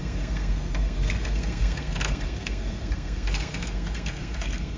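Hurricane-force wind buffeting the microphone as a steady low rumble, with scattered sharp clicks over it.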